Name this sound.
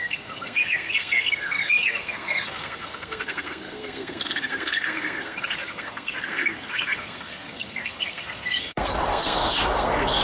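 birds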